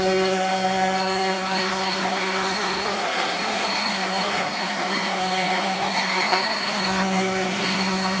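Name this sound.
orbital sander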